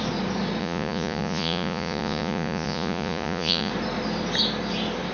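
A few short, faint bird chirps at irregular moments over a steady low background hum.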